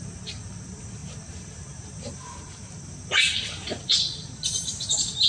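Short high-pitched animal squeaks: two sharp ones about three and four seconds in, then a quick run of them near the end, over a steady high insect drone.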